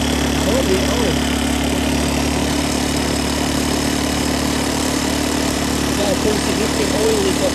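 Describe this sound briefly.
Talon 150 cc buggy engine idling steadily.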